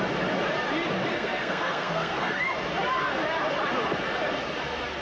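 Water from high-pressure car-wash spray jets rushing steadily onto a car, with voices and laughter over it.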